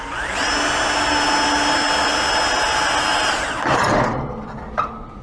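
Power drill running in reverse, winding the piston of a gas-law cylinder back up its threaded rod to draw the cylinder into a vacuum. The motor spins up over about half a second, runs steadily for about three seconds, then winds down, with a single knock just after it stops.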